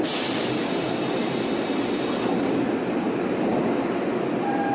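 Osaka Metro Sakaisuji Line subway train moving along the platform with steady running noise. A sharp hiss of air comes just after the start and fades over about two seconds.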